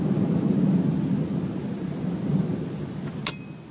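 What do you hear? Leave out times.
Sharp clicks of a fibre-optic cleaver and its fibre-holder clamps being worked by hand, over faint handling noise.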